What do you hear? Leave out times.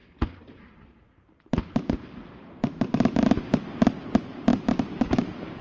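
Aerial fireworks shells exploding in a professional display: two lone bangs.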